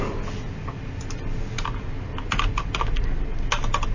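Typing on a computer keyboard: a run of faint, separate key clicks that starts about a second in and comes thicker in the second half.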